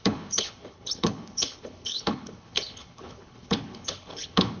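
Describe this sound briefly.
Ratchet of a click-type torque wrench with a socket extension, worked in short strokes.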